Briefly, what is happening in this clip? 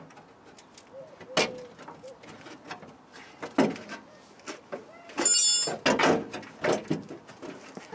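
Irregular knocks, clicks and scrapes of hand work at a car's wheel arch as screws are undone and the inner wheel arch liner panel is worked loose.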